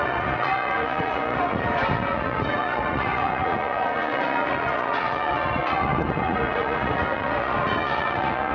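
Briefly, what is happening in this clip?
The bells of St Paul's Cathedral ringing a full peal: many bells sounding in quick succession, loud and unbroken.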